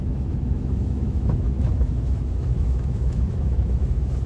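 Honda Element's 2.4-litre four-cylinder engine and tyres, a steady low rumble heard from inside the cabin while driving slowly on a snow-covered track.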